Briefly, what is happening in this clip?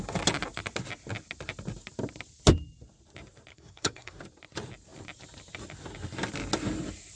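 Plastic upper dash trim panel of a Cadillac STS being pried loose with a trim tool: scraping and rubbing of plastic on plastic, with a few sharp clicks as retaining clips pop free.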